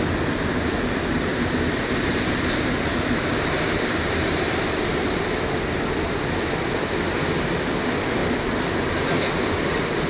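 Steady running noise of a rubber-tyred MR-73 Montreal Metro car, heard from inside the car.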